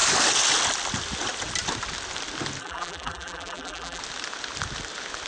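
A large piraíba catfish splashing at the surface: one loud splash at the start that dies away within about a second, then softer water noise with a few small splashes.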